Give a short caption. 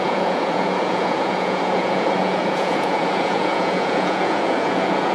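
Steady turbine drone of a parked Airbus A320 airliner on the apron, typical of its auxiliary power unit running with the main engines off.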